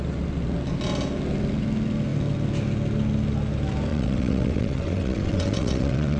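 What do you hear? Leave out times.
City street ambience: a steady low engine rumble from traffic and machinery.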